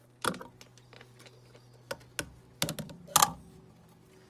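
Several sharp metallic clicks and knocks as a screw-in compression gauge is gripped and turned in a spark plug hole during a compression test. The loudest come about half a second in and around three and a half seconds, over a steady low hum.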